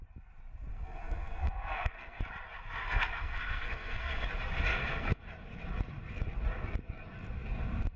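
Hawker Hunter jet fighter's engine heard as the aircraft flies a display pass, swelling to its loudest about two and a half to four and a half seconds in and dropping off abruptly after that, with a low rumble of wind on the microphone.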